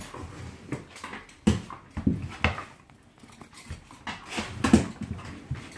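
Two dogs play-fighting: irregular short growls and grunts mixed with scuffling and mouthing, loudest just at the start and again about four and a half seconds in.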